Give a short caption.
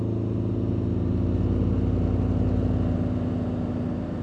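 Vintage diesel semi-truck engines running at road speed, a steady drone.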